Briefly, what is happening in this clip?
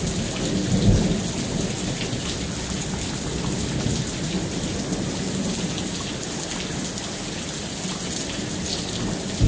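Thunderstorm: steady heavy rain hissing throughout, with low rolls of thunder.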